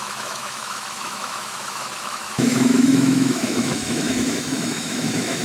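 Bora-Care concentrate pouring into water in a bucket while a drill spins a plastic mixing impeller in it. A little under two and a half seconds in, the drill's motor whine and the churning of the liquid get suddenly louder and stay steady.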